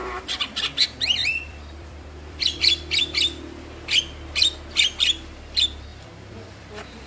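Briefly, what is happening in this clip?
Javan myna singing: long runs of rapid, sharp chattering notes broken by brief pauses.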